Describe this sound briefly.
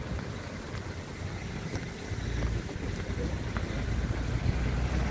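Road traffic noise along a city street, with wind on the phone's microphone.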